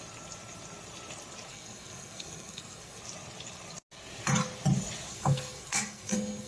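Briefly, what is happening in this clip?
Onion-tomato masala sizzling in a stainless steel wok while a steel spoon stirs it, with repeated clicks and knocks of the spoon against the pan.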